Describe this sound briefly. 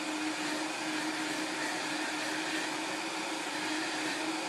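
Blender pureeing a thick smoothie of leafy greens, frozen coconut and fruit while a tamper is pushed down through the lid.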